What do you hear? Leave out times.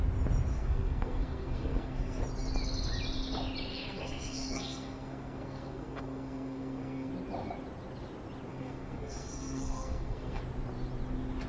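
Birds chirping and calling on and off over a steady low hum.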